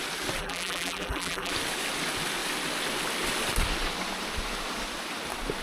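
A small rocky stream splashing over a cascade, a steady rush of running water. A few short knocks sound over it, the loudest about four seconds in.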